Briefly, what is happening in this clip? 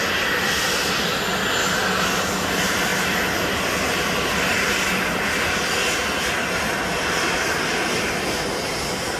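Jet airliner's engines running on the apron: a steady rush of engine noise with a faint high whine that slowly falls in pitch.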